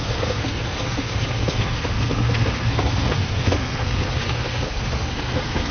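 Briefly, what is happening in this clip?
Steady, unbroken water sound with a fine patter of drops over a low rumble.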